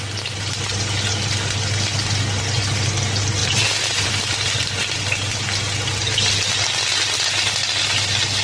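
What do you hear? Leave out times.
Blocks of tofu sizzling as they fry in hot oil in a stainless steel pan, a steady crackling hiss that swells now and then. A steady low hum runs underneath.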